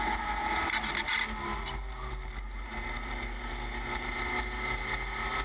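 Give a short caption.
Race car engine heard from inside the caged cockpit, under load with wind and road noise.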